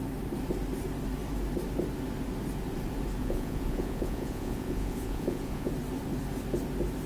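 Dry-erase marker writing on a whiteboard: faint short strokes and taps at an irregular pace.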